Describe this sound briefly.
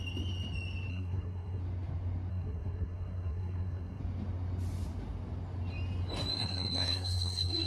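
MBTA commuter rail train pulling into the station cab-car first, under a steady low rumble.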